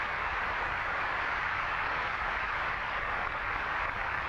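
Steady, loud hiss of a noisy old recording, even and unchanging, with no speech.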